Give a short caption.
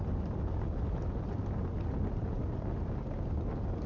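Steady low rushing rumble of winter wind, unchanging throughout, with faint scattered crackles from burning wood logs.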